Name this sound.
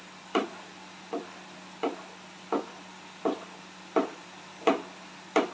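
wooden spoon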